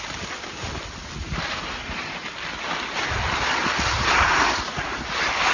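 Skis hissing and scraping over packed snow on a downhill run, with wind rumbling on the microphone. The hiss swells loudest a little past the middle and again near the end.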